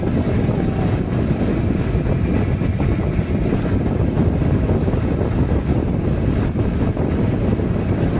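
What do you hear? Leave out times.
Steady rush of wind on the microphone mixed with vehicle and road noise, riding at speed in an open vehicle.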